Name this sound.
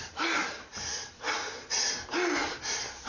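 breathing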